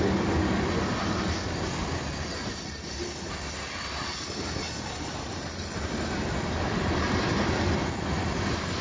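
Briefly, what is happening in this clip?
Coal train's bathtub gondola cars rolling steadily past at close range on a curve, steel wheels on the rails with a constant high-pitched squeal of flanges grinding against the curved rail.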